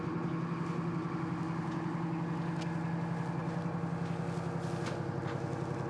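Diesel engine of a tracked armoured personnel carrier idling steadily, with an even low hum and a few faint clicks over it.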